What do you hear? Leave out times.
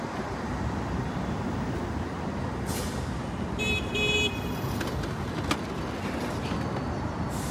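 Steady city street traffic noise, with short high horn beeps sounding several times.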